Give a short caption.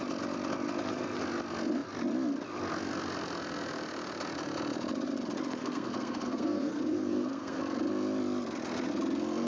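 Off-road dirt bike engine running under varying throttle while being ridden, the revs dropping off briefly several times and picking up again.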